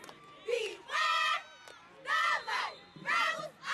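Cheerleaders shouting a chant together in unison, a series of loud shouted calls about half a second each, coming roughly once a second.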